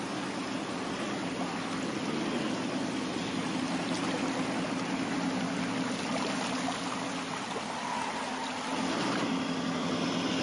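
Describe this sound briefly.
RC rock crawler wading through a rushing stream: the steady whine of its electric motor and gears under the sound of rushing, splashing water. The whine shifts in pitch a few times as the throttle changes.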